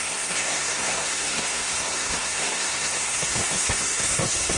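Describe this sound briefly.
CNC plasma torch cutting steel plate: a loud, steady hiss of the plasma arc.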